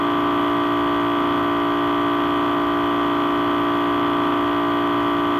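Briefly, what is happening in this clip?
Audio feedback: a steady hum of several held tones at once.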